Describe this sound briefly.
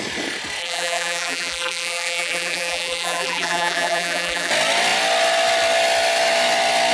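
Gas backpack leaf blower running close by, its engine pitch rising and falling as the throttle changes.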